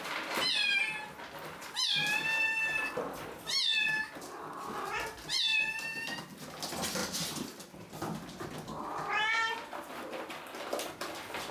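Bengal kittens mewing: about five high-pitched mews, two of them drawn out to nearly a second, with a last one near the end of the run.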